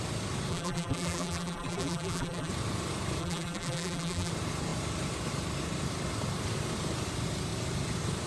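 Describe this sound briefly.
Water taxi's engine running steadily: a constant low drone with a rushing noise over it.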